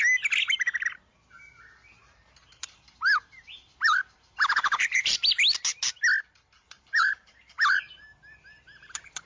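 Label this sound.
songbird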